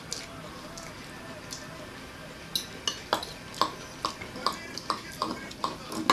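Forks and spoons clinking and scraping against bowls as people eat, a run of short sharp clicks, two or three a second, starting about halfway through.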